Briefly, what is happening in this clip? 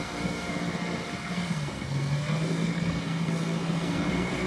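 Mercury outboard motor running at speed while towing an inflatable tube, its engine note shifting in pitch several times.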